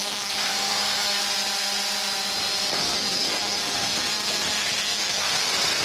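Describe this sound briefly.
DJI Phantom 2 quadcopter's four electric motors and propellers whining in flight, heard close up from the drone itself. The whine is loud and steady, and its tones waver in pitch as the motors change speed to hold and steer the drone.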